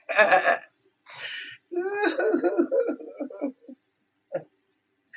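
A person's voice making sounds without clear words, in several short bursts: a sharp burst about half a second in, then a longer stretch of wavering voicing.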